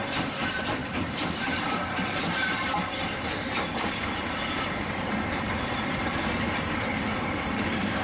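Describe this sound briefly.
Convoy of DR class 50 steam locomotives rolling slowly past on yard track.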